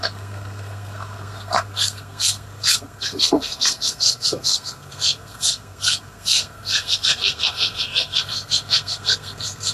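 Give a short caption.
Fingers scrubbing a shampoo-lathered scalp.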